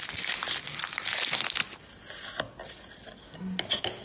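Plastic wrapper of a Reese's chocolate bar being torn open and crinkled, a dense crackle that is loudest about one and a half seconds in and then dies down. Near the end, a few sharp clicks of a knife against a plate.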